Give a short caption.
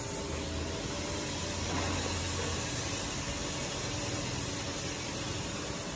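Handheld laser welder and its cooling unit running: a steady hiss over a low hum.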